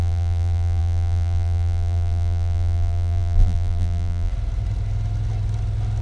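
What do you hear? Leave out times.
Moto Guzzi V7 Special's 853 cc air-cooled V-twin running steadily.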